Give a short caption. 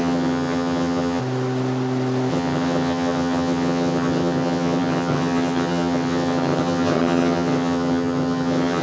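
Twin Garrett TPE331 turboprop engines and propellers of a CalFire S-2T air tanker, heard from inside the cockpit in flight: a loud, steady, deep drone held at one even pitch, swelling slightly now and then.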